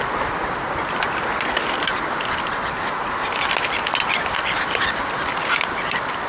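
Die-cast metal model car cracking and creaking as a sneaker sole presses down on it over gravel: a scattered run of sharp cracks and ticks, the loudest about three and a half seconds in, with a cluster of further cracks after it.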